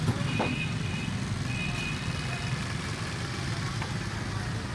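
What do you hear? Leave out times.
A knife striking a wooden chopping block as raw chicken is cut, a few sharp taps, over a steady low background rumble.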